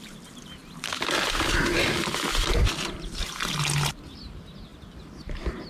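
Water splashing and trickling in a stretch of about two seconds, starting about a second in, with a few sharp wet slaps in it.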